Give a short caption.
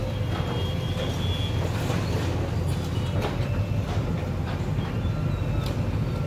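JCB backhoe loader's diesel engine running steadily while it demolishes a shop front, with scattered clanks and crashes of breaking masonry and sheet metal.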